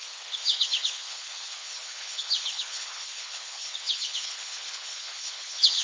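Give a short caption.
Outdoor nature ambience.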